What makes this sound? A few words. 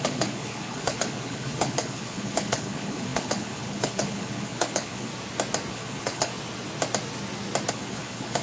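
computer mouse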